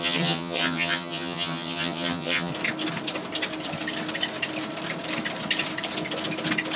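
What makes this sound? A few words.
dog paws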